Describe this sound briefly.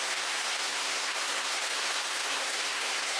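Steady rush of a waterfall: an even hiss of falling water that holds at one level throughout.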